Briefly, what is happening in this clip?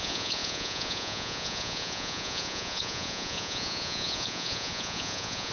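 Bottlenose dolphins heard underwater: scattered sharp echolocation clicks.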